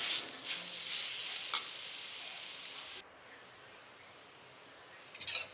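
Steel spoon stirring mashed chana dal into grated coconut in a hot frying pan: scraping with a light sizzle and a clink a little under two seconds in. The sound drops abruptly a little past halfway to a quieter steady hiss, then a few more spoon scrapes come near the end.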